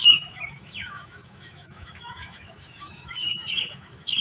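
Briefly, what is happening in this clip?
Alexandrine parakeet giving soft vocal calls as it feeds.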